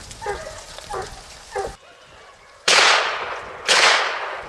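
A few short dog barks, then two .410 shotgun shots about a second apart, each trailing off in a long echo.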